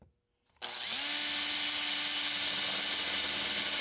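Power drill spinning up about a second in, its motor whine rising and settling at a steady pitch, as a twist bit reground with a centre point bores into melamine-faced particleboard.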